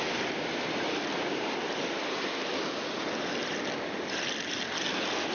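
A steady rush of wind on the microphone mixed with surf breaking along the shore.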